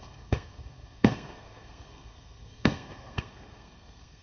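Aerial fireworks shells bursting in a series of sharp booms, four plain ones and a faint one, the loudest a little over a second in, with a low rumble between them.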